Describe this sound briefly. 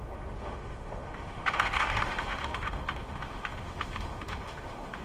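Skis sliding over groomed snow while towed up a platter surface lift, with a steady hiss.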